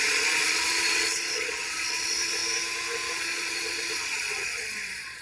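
Ninja countertop blender motor running at full speed, blending a thick blueberry smoothie in its tall cup, with a high whine. Near the end the motor winds down, its pitch falling as it coasts to a stop.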